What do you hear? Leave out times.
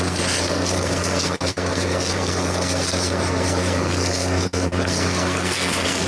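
Steady low drone of a fishing boat's engine, with a few short bursts of plastic-bag crinkling as the bag holding a squid is handled and tied.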